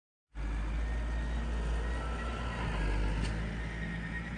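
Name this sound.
tractor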